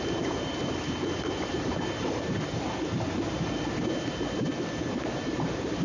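Dense, continuous small splashing and bubbling of water in a tank crowded with swarming young eels at feeding, with a faint steady high whine underneath.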